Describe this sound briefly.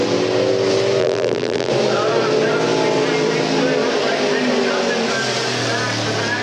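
Dirt-track stock car engines racing, their pitch falling as the drivers lift for a turn and climbing again as they get back on the throttle.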